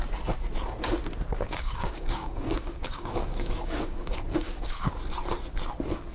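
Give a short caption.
Close-up crunching and chewing of mouthfuls of shaved ice, a dense run of sharp crackling crunches.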